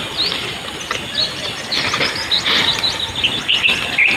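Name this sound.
bird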